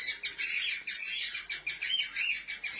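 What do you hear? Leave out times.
Newly hatched cockatiel chick begging while being fed by its parent: a rapid, continuous run of high chirping cheeps, broken by a couple of short pauses.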